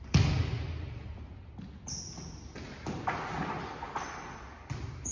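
Volleyballs being struck and bouncing on a hardwood gym floor, the loudest a sharp smack about half a second in that echoes around the hall. A few short, high sneaker squeaks come in between.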